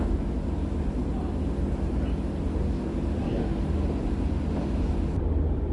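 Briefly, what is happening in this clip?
Cabin noise inside a moving Class 144 Pacer diesel railbus: the steady drone of its underfloor diesel engine over the rumble of the wheels on the track.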